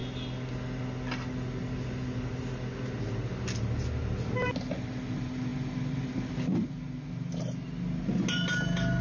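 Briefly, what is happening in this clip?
A steady low machine hum, with a few knocks and clatters.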